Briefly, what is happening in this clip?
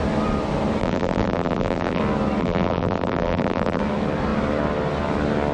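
The radial engine of a North American SNJ (T-6 Texan) warbird drones steadily as the plane flies past overhead. This is the engine-and-propeller sound of a Pratt & Whitney R-1340 nine-cylinder radial.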